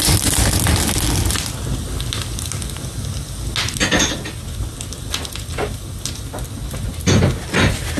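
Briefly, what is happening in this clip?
Wood fire burning in a fireplace.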